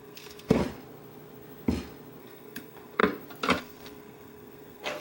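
About five short knocks and clacks of a Ninja food chopper's plastic bowl and blade assembly being handled on the counter, spread a second or so apart.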